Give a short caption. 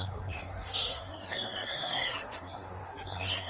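A flock of gulls calling, many short cries overlapping, over the steady wash of breaking surf.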